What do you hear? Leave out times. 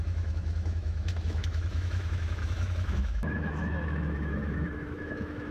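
Can-Am 6x6 ATV's V-twin engine running steadily.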